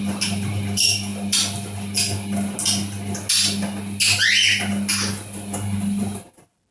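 Pyrrhura conure chattering: a string of short, harsh squawks and chirps, the loudest about three seconds in, with one gliding call just after, over a steady low hum. The sound cuts off about six seconds in.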